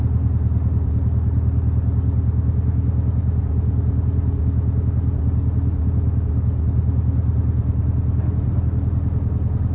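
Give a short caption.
1936 Ford truck's flathead V8 running steadily just after starting.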